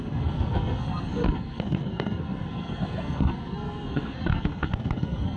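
Aerial fireworks display going off: an irregular run of sharp bangs and crackles, about a dozen loud reports over a steady low rumble of further bursts.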